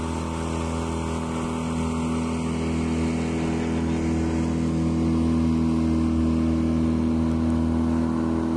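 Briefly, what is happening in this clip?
Small boat's outboard motor running steadily under way, at an even pitch, over a steady rushing hiss.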